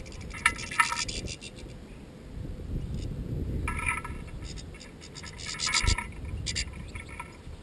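European goldfinches at a metal sunflower-seed feeder: three short bursts of rapid, clicky twittering, about a second in, around four seconds in, and again near six seconds, over a low rumble with a couple of dull thumps.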